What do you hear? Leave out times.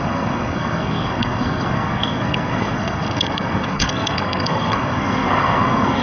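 Small metal clicks and ticks as a pistol's recoil spring and guide rod are handled and fitted into a Kahr CM9 slide.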